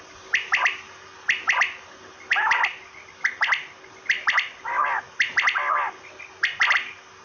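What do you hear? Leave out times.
Quail calling over and over.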